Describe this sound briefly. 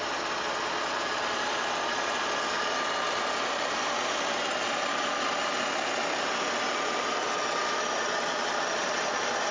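Tractor diesel engine running steadily at idle, heard close to the engine and hydraulic lines.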